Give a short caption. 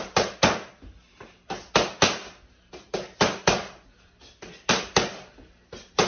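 Boxing gloves smacking focus mitts in rapid three-punch combinations.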